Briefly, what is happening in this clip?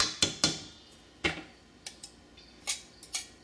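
Metal pastry cutter clinking and scraping against a stainless steel mixing bowl while cold margarine is cut into flour: a string of irregular sharp clanks.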